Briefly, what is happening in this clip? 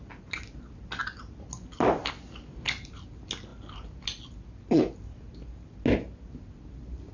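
Bubble gum being chewed by two people: an irregular run of wet smacks and clicks, with a handful of louder smacks.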